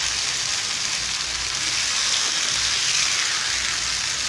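Mutton pepper fry (mutton chukka) sizzling in its own separated oil in a nonstick pan: a steady soft hiss.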